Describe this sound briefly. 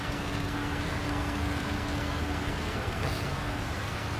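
Small rock waterfall spilling into a koi pond: a steady, even splashing rush of falling water, with a faint steady hum underneath.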